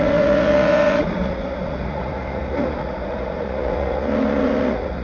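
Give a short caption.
Porsche 911 race car's air-cooled flat-six engine heard from inside the cockpit at full race pace: the pitch climbs through each gear and drops back at each upshift, several times.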